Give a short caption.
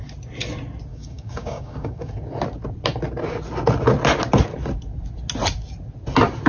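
A cardboard subscription box being opened and handled: irregular clicks, scrapes and rustling.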